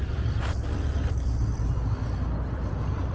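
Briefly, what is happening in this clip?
City street ambience.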